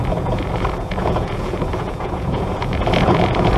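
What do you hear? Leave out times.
Car driving along an unpaved dirt and gravel road: steady tyre and road noise from the loose stones and ruts.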